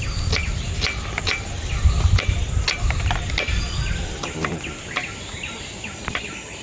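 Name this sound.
knife chopping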